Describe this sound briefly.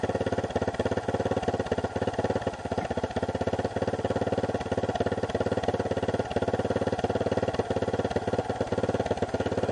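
Dirt bike engine running steadily at low speed while riding a sandy trail, heard from the rider's helmet.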